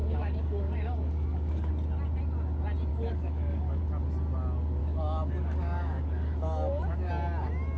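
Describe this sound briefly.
Large diesel generator set running with a steady low drone and hum, with people's voices chattering over it.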